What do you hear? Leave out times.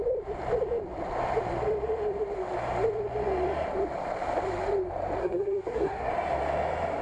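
A Lada Niva's engine revving hard and unevenly, the revs rising and falling again and again, as the off-roader's wheels spin and churn through deep marsh mud.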